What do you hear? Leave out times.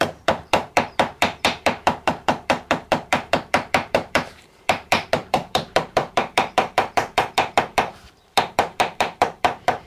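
Small ball-pein hammer tapping rapidly and evenly on steam jointing paper laid over a steam engine's cylinder block, in long runs with a few short pauses. The blows cut the paper against the block's edges and bore, tapping out a cylinder gasket.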